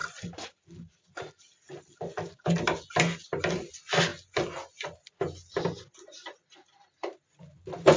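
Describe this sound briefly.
Clicks, knocks and clatter of hard plastic washing-machine casing and a screwdriver being handled while the machine's lid is taken apart.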